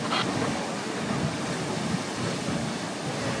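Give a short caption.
Grand Geyser erupting: a steady, even rushing of water and steam, much like surf.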